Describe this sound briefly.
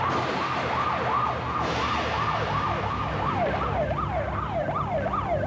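Police siren in a fast yelp.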